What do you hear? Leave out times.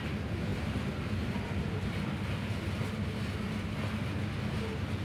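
Loaded coal hopper cars of a unit coal train rolling past at close range, a steady rumble of wheels on rail.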